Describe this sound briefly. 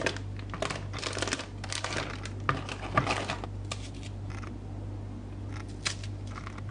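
Metallized foil wrappers of chocolate wafer bars crinkling and tearing as they are opened by hand.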